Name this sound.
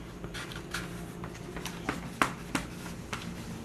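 handling noise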